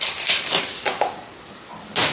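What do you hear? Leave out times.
Packaging crinkling and crackling as it is handled.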